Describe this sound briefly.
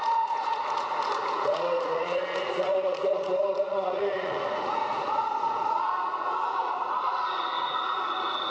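Roller derby jam: quad roller skates rumbling on a wooden sports-hall floor, with knocks of skaters and a continuous mix of shouting voices from skaters and onlookers.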